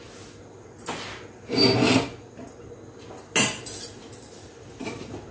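Metal cookware and steel tongs clattering and scraping on a gas stove while rotis are cooked: a longer scrape and clatter about two seconds in, a sharp clank at about three and a half seconds, and a lighter knock near five seconds.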